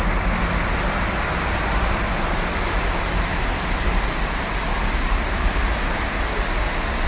Via Roma, Palermo, Italia (latitude: 38.11844 longitude: 13.36267)
via Roma con la pioggia 21/01/2010
SIC, Italia